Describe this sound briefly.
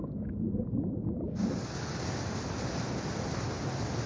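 Muffled underwater rumble with a few faint creaks and clicks.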